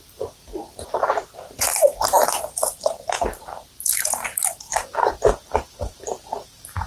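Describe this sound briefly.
Close-miked eating of a caramelized kouign-amann pastry: a series of crisp, crunchy bites and crackling crust, with chewing in between.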